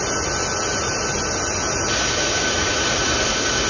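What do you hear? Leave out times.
Parked military transport aircraft's turbines running: a steady rushing roar with several high, steady whining tones over it.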